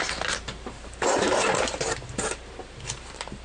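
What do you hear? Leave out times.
Plastic bait packaging being handled.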